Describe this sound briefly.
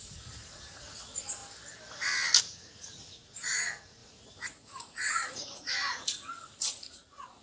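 Crows cawing repeatedly.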